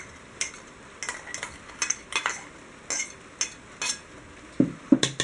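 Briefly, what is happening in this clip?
Metal spoon scraping and clicking against a steel mixer-grinder jar as ground onion and curry-leaf paste is knocked out of it into a bowl.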